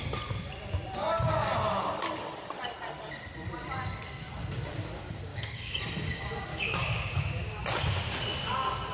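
Badminton rackets striking a shuttlecock in a doubles rally, a string of sharp hits echoing in a large hall, mixed with sneakers squeaking on the court floor and players' voices.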